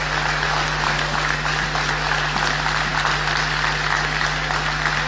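Audience applauding steadily, a mass of hands clapping, in a hall, over a steady low electrical hum.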